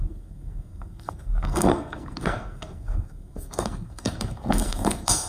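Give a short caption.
Hands squishing and stretching slime, giving irregular clusters of sticky crackles, pops and tearing sounds.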